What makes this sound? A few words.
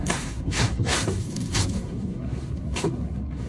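snow shovel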